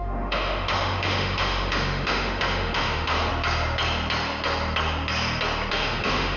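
Hammer blows on a steel drift held to the centre of a car's wheel hub, metal on metal. About eighteen even strikes come at roughly three a second and stop shortly before the end.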